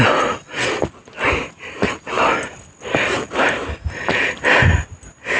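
A person breathing hard and fast while climbing steep concrete steps, with a quick run of short breaths.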